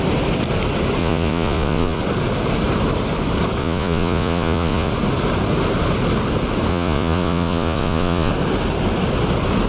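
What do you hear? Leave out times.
Steady rush of a fast, muddy river churning over rapids as whitewater, loud and unbroken.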